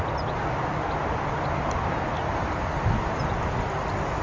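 Airbus A320's jet engines running with a steady, even noise as the airliner rolls along the runway after touchdown.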